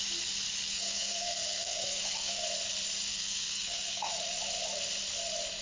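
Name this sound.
frying margarine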